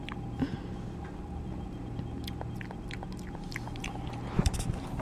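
Small plastic dolls and toys being handled on a carpet: scattered light clicks and taps, bunching up near the end with one sharper click.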